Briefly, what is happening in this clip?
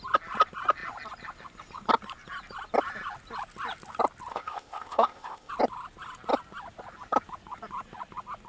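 A flock of free-range chickens clucking over and over in short, irregular calls, some overlapping, while feeding alongside Muscovy ducks.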